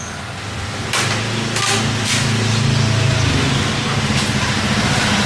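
A motor vehicle's engine running close by: a steady low hum that grows louder about a second in and peaks around the middle. A few sharp clicks fall over it.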